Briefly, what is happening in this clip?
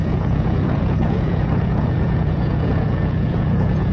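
Motorcycle engine running steadily at cruising speed, with wind and road noise and a faint, steady high whine above it.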